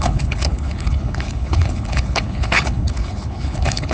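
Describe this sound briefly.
Irregular short scuffs and taps of two people's shoes stepping and sliding on gritty concrete, and their forearms and hands knocking and brushing together as they practise Wing Tsun drills.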